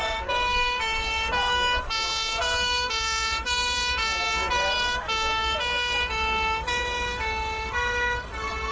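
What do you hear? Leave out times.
A fire engine's two-tone siren sounding continuously, stepping back and forth between a high and a low note, over a low steady engine rumble.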